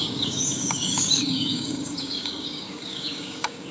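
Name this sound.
birds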